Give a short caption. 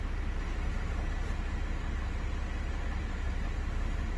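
Wright StreetLite single-deck bus heard from inside the passenger saloon on the move: a steady low engine and road rumble.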